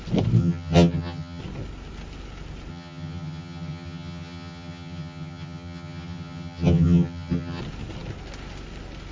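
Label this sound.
windshield wiper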